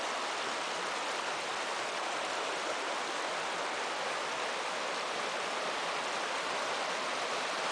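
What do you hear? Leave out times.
A small rocky stream running steadily over stones, rock structures and woody debris.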